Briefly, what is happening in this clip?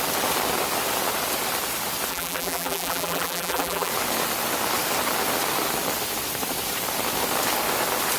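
Heavy rain falling on grass, trees and a paved path: a steady, dense hiss of rain.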